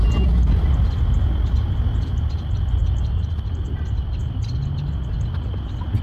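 Thunder rumbling, loudest just at the start and fading away over the next few seconds, with a steady high-pitched chorus of night insects or frogs behind it.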